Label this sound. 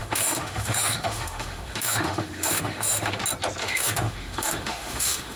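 ratchet wrench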